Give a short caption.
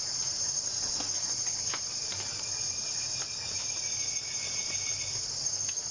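Steady, loud, high-pitched chorus of rainforest insects.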